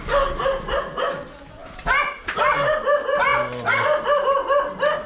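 A dog barking in a fast run of short yaps, several a second, with a brief pause about one and a half seconds in.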